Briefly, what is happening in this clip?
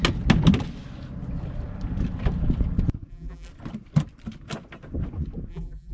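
Landed fish flapping and slapping on a boat deck.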